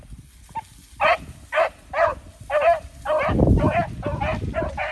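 Beagles baying in a series of drawn-out calls that begin about a second in and come faster and overlapping toward the end: the hounds giving tongue on a rabbit's track.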